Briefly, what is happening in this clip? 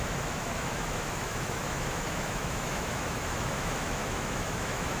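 Glacier-fed waterfall rushing through a narrow rock gorge: a steady, loud, unbroken noise of falling water.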